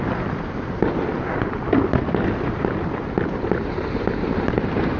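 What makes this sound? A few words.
fireworks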